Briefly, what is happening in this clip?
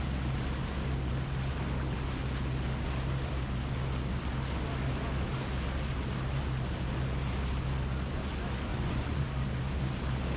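Bass boat's outboard motor running at a steady cruising speed, a constant low hum, with wind and water rushing past the moving boat.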